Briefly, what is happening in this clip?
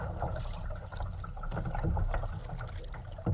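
A kayak being paddled, with the irregular splash and drip of paddle strokes in the water. Four sharp knocks come through it.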